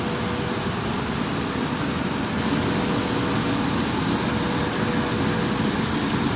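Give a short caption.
Flexographic printing press running: a steady mechanical whir of motors and turning rollers with a faint steady hum-tone.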